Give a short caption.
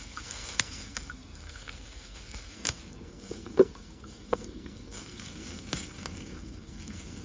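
Dry fern litter rustling and crackling under a gloved hand, with crisp snaps as ostrich-fern fiddleheads are broken off at the base.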